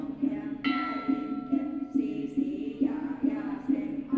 珠龍宮善化堂, 珠格里, 埔里鎮 - Chanting
Chanting, In front of the temple, Rainy Day
Puli Township, 投65鄉道33號, 24 March 2016